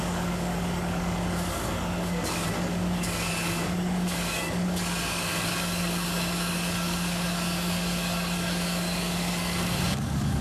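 Heavy vehicle engine running steadily, a constant hum under a broad hiss. About ten seconds in the sound changes to a deeper, louder engine rumble.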